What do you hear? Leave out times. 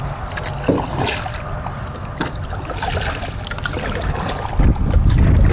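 A small boat being hand-paddled, the wooden paddle dipping and knocking against the hull. Scattered knocks throughout.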